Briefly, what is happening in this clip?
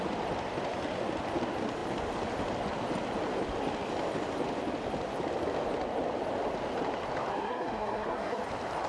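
A 1-inch-scale Little Engines Pacific live steam locomotive and its ride-on train running along the track.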